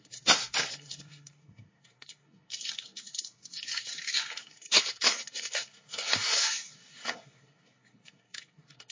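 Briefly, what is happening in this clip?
Trading-card pack wrappers being torn open and crinkled by hand: an irregular run of short rustling tears.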